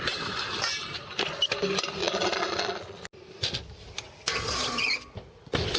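Stunt scooter wheels rolling and scraping on concrete and a metal rail, with sharp knocks of the deck and bars hitting the ground. The sound breaks off abruptly about three seconds in.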